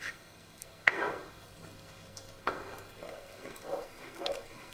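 A spatula stirring a thick pork blood stew in a heavy pan, knocking sharply against the pan about a second in and again near three seconds, with softer scraping after.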